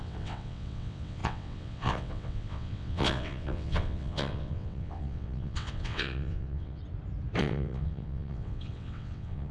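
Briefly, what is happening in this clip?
Plastic jerry can and the filler cap of a portable petrol generator being handled for refuelling: a dozen or so scattered knocks and clunks.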